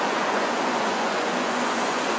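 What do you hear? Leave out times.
Subway train running on its rails with a steady rumble and rush.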